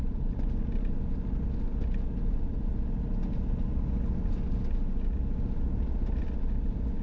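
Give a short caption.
Two-wheel-drive van driving steadily through a road tunnel, heard from inside the cabin: a loud, even rumble of engine and tyres on the snowy road surface.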